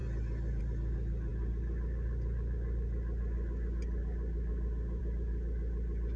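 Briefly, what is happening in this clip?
Car engine idling steadily, heard from inside the cabin, with a few faint clicks now and then.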